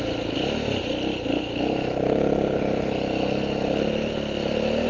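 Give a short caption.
KTM 530 dirt bike's single-cylinder four-stroke engine, revving up and down as it rides through mud and water.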